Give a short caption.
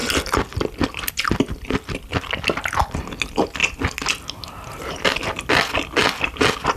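Close-miked chewing and biting of nakgopsae, a spicy octopus, beef tripe and shrimp stew: a dense run of small wet clicks and crunches.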